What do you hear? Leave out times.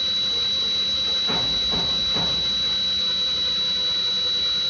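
DeWalt cordless drill running with a steady high whine as it bores a 1/8-inch pilot hole through the thin steel wall of a tomato paste can. It runs in two spells.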